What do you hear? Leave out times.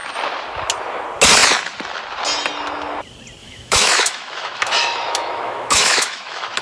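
Glock pistol in a bullpup conversion kit firing.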